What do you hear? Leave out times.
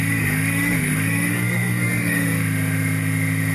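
Drag car engine idling loudly, heard from inside the cabin.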